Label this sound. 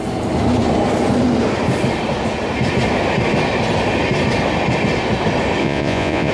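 passenger train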